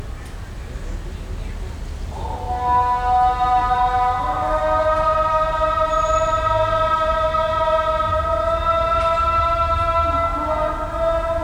Soundscapes > Urban
Tirana City Ambience Muezzin rrugaKavajes
A muezzin in a quiet street nearby the Dine Hoxha Mosque in Tirana, december 2025, daytime, followed by a 1mn ambience. Recorded with 2 x EM272 Micbooster Omni microphones & Tascam FR-AV2
call-to-prayer, islam, tirana, muezzin, bektashi, field-recording, albania, muslim, prayer, mosque